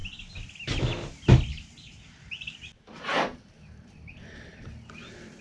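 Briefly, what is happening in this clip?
Baby turkey poults peeping in short, high chirps, with a handful of louder knocks and scuffs.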